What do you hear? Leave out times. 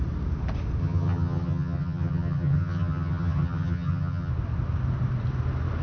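A vehicle engine running with a steady low hum under a constant noisy rumble, with a couple of faint clicks.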